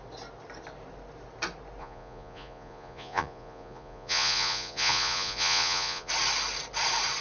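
Two light clicks, then a ratcheting, rasping mechanism worked in five strokes of about half a second each, starting a little past halfway.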